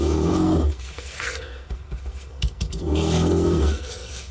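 Dog snoring: two drawn-out snores about three seconds apart, each just under a second long. Between them come a few faint clicks of a marker on paper.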